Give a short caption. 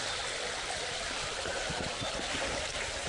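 Creek water running steadily in the background.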